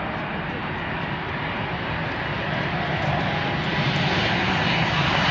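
Airbus A220-300's Pratt & Whitney PW1500G geared turbofan engines at takeoff thrust during the takeoff roll: a steady rushing jet noise that grows steadily louder as the airliner accelerates down the runway toward the listener.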